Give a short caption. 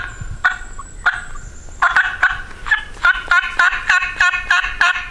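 Turkey yelps blown on a mouth call by a hunter.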